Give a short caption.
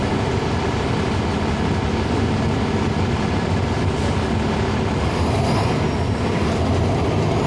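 Cummins ISL9 diesel engine of a NABI 40-SFW transit bus running steadily.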